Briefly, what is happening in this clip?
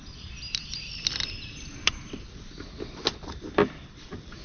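Handling noise in a plastic kayak as a fish is unhooked: scattered light clicks and knocks.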